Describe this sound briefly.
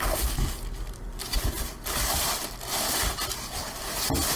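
Hands crumpling and rustling sheets of white tissue packing paper in irregular bursts, with a few light knocks in between.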